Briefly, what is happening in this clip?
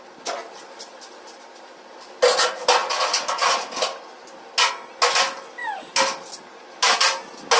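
Irregular light metallic clanks and rattles of a steel grill gate frame and sheet panel being handled and shifted.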